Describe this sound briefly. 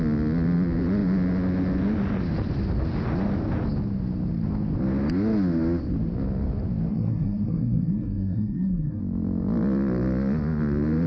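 Motocross dirt bike engine revving up and dropping off again and again as the rider accelerates, shifts and backs off around the track, heard from the rider's own point of view.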